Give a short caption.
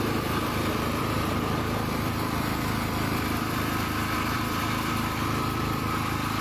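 A small engine running steadily, with an even low hum and a thin steady whine above it.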